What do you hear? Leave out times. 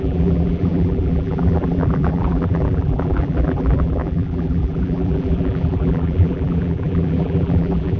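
Sea-Doo personal watercraft engine running at a steady cruising speed with a steady hum, under the rush of water along the hull and wind buffeting the microphone.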